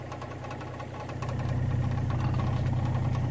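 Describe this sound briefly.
John Deere 35D mini excavator's Yanmar diesel engine idling steadily.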